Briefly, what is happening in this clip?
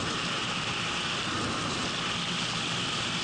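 Motorcycle engine running at a steady cruising speed, mixed with wind and road noise rushing over the microphone.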